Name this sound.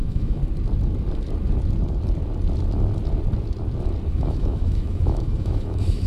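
bicycle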